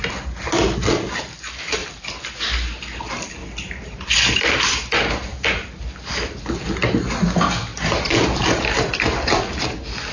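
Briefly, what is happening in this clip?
Raccoon eating from a small plastic bowl: irregular wet chewing and crunching with small clicks and taps.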